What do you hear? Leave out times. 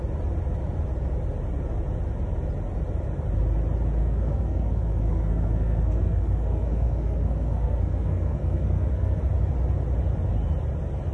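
Engine and road noise of a moving vehicle heard from inside the cabin.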